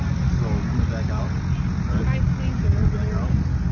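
Voices of people talking in the background, not close to the microphone, over a steady low rumble.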